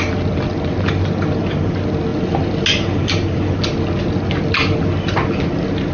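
Close-miked chewing of soft crab and lobster meat: quiet wet mouth noises with a few sharper smacking clicks spread through, over a steady low background hum.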